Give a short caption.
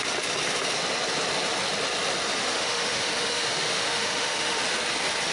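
12 V DC 150 W car fan heater running, a steady even rush of fan air.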